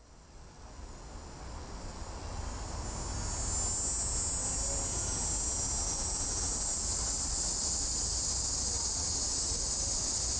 Soundscapes > Nature
Cicadas Close
Field Recording of some close cicadas
Bug, Natural, Recording, Nature, Day, Cicada